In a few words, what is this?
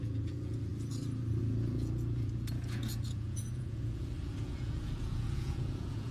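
vehicle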